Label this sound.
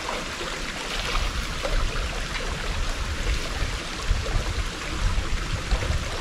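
stream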